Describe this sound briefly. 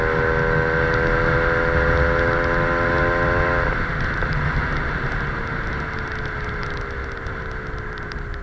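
Two-stroke Lambretta scooter with a Casa Performance SSR265 kit, heard on the move under heavy wind noise on the microphone.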